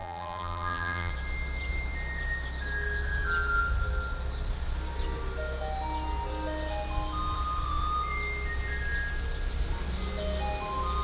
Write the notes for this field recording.
In the Square, Small village, Next to the temple, Traffic Sound